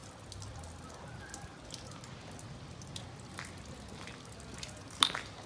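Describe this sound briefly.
Light rain and dripping water after a storm, faint scattered drops ticking over a low steady background hum.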